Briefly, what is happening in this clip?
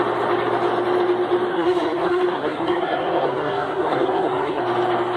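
Vertical milling machine running while it mills the cutting edge of a Hardox 450 wear plate: a steady mechanical drone with one constant tone.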